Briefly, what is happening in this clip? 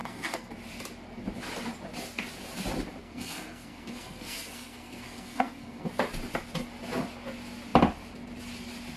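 Unboxing handling noise: the plastic parts of a Black + Decker wet/dry vacuum and its plastic wrapping being moved about in and out of a cardboard box.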